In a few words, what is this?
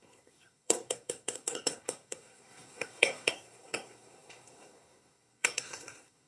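fork on glass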